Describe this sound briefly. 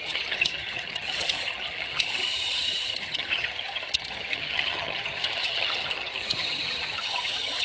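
Heard underwater, scuba divers' exhaled bubbles from their regulators give a steady bubbling hiss.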